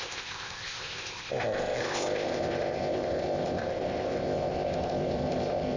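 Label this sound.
frying oil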